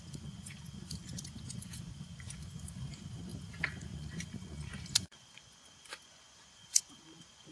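Wood campfire burning, crackling with sharp pops over a low rumble; it cuts off abruptly about five seconds in, leaving a much quieter stretch with a few faint clicks.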